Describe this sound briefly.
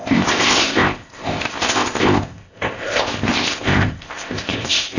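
Crunchy slime being kneaded, squeezed and stretched by hand: dense crackling and crunching that comes in repeated bursts with brief pauses between squeezes.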